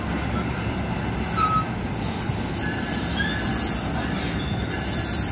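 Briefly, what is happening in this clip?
Exo commuter train's bilevel coaches rolling past: a steady rumble of wheels on rail with high-pitched wheel squeal coming and going.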